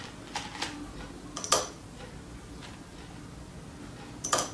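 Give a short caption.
Mike and Ike candies clicking against a small lidded bottle as they are dropped in one or a few at a time, with lighter rattling of candies being dug out of a plastic cup.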